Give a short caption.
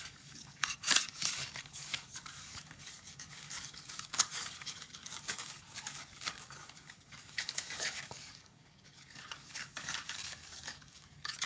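Cardboard and paper packaging rustling, crinkling and tearing as a coiled braided cable is unwrapped from its paper sleeve.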